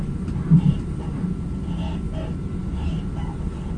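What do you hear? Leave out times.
A Southeastern passenger train running at speed, heard from inside the carriage: a steady low rumble from the wheels and running gear, with several short thumps.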